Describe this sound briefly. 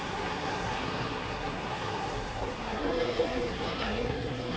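Airbus A330 airliner's jet engines running as it rolls out on the runway just after touchdown, a steady rushing roar.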